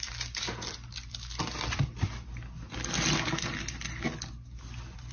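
Candy-bar wrappers crinkling and rustling as they are handled, with irregular small crackles and a couple of soft knocks about two seconds in.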